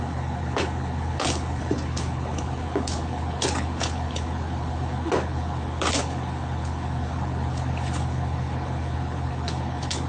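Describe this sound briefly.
Mahjong tiles clacking as players draw and discard them: sharp single clicks at irregular intervals, a couple of dozen in all, over a steady low hum.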